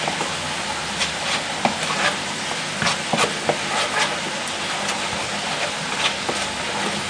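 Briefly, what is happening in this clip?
Thick, wet batter being stirred in a plastic bowl: irregular wet scraping and clicking of the utensil against the bowl, over a steady hiss.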